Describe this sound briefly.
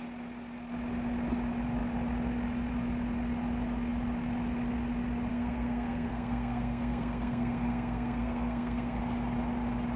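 Steady mechanical hum.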